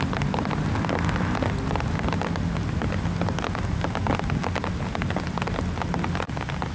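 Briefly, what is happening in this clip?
Heavy summer-storm rain falling, with many sharp individual drops striking close by over a steady low rumble.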